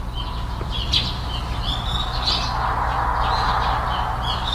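Small birds chirping: a faint string of short, high chirps, several a second.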